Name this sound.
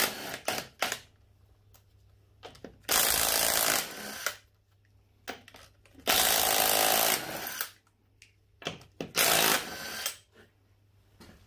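impact wrench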